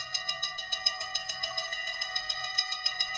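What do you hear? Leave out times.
A small open vintage vehicle drives past.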